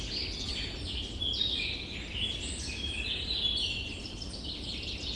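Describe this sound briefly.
Many small birds chirping and singing at once, a dense continuous chorus over a low steady background noise.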